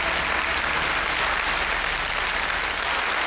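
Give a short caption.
A large crowd applauding, many hands clapping at once at a steady level.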